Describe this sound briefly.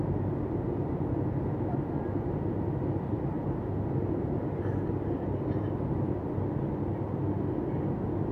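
Steady cabin noise of a Boeing 737 MAX 8 in flight, heard from a window seat beside its CFM LEAP-1B engine: an even rumble of engine and airflow with most of its weight low and no change in level, during the descent toward landing.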